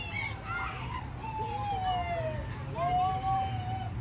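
Children playing, with a child's voice calling out in long drawn-out cries, two of them about a second each, one sliding slightly down in pitch. A low steady hum runs underneath.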